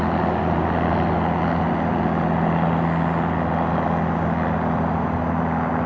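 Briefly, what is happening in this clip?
Boeing 787-8 jetliner's twin turbofan engines running at taxi power.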